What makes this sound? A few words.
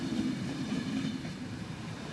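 train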